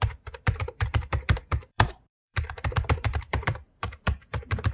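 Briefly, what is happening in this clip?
Keyboard typing.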